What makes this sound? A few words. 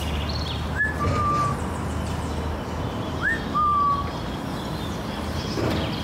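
whistle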